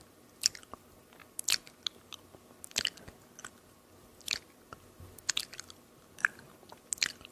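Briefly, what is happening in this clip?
ASMR mouth sounds made close to a microphone.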